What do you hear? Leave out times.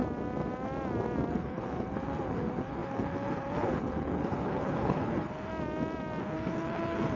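Electric motor and propeller of a Parrot Disco fixed-wing drone whining in flight, its pitch wavering up and down with throttle and airspeed.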